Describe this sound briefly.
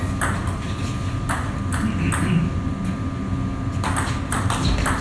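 Table tennis rally: the celluloid ball clicking sharply off the bats and the table.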